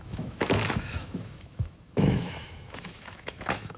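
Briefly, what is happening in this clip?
Cardboard document folders being handled and set down on a desk.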